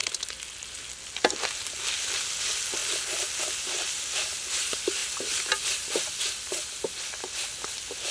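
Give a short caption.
Minced snake meat and chilies sizzling in a steel wok as they are stir-fried, with the spatula scraping and knocking against the pan.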